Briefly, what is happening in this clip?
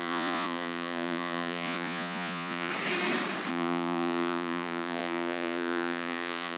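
A pack of motocross bikes racing, many engines revving hard together and swelling and fading as the riders pass.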